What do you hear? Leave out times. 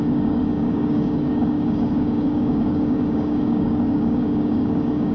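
MAN NG 323 articulated city bus with its six-cylinder diesel, under way at a fairly even speed: a steady engine and drivetrain hum with a constant whine.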